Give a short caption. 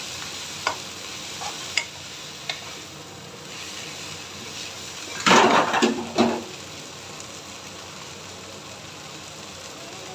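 Water spinach and dried shrimp stir-frying in a nonstick wok: a steady sizzle.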